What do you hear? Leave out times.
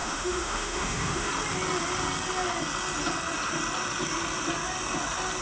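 Dental suction running through a saliva ejector mouthpiece in the patient's mouth: a steady hiss, with a faint steady high tone.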